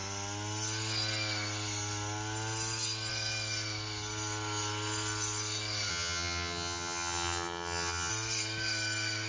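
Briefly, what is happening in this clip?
Petrol brush cutter fitted with a 12-inch circular blade, its small engine running steadily at high speed while cutting grass, the pitch dipping and recovering slightly.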